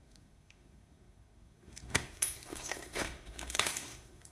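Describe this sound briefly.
Hands kneading and squeezing a large lump of slime, its trapped air popping in irregular crackles and clicks.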